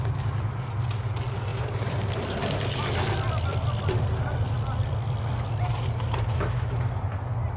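BMX bike going over a dirt jump: a rush of tyre noise on the dirt about two and a half seconds in, over a steady low rumble, with a couple of short clicks.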